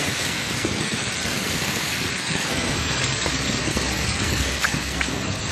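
Steady rush of stream water flowing and splashing over rocks, with a light tap about four and a half seconds in.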